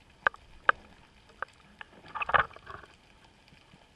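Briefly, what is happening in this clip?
Underwater, a camera rig on a rope knocking and clicking as it swings, with its metal clip and the line bumping against the housing.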